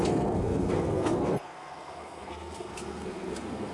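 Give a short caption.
Wheels of a 5-inch gauge garden-railway car rolling on steel rails, heard from aboard the moving car.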